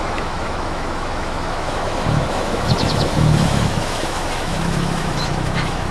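Steady rumbling hiss of wind on the microphone, with a quick run of four high chirps about two and a half seconds in and bird calls starting near the end.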